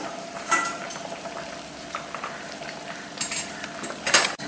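Raw mango pieces boiling in water in a pan, under a steady hum, with several sharp clinks of metal kitchenware.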